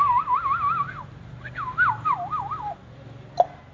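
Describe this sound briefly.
Indian ringneck parakeet whistling two warbling phrases that waver quickly up and down in pitch.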